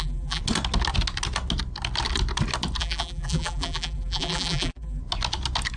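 Computer keyboard typing: a rapid, irregular run of keystroke clicks, with a brief break about four and a half seconds in.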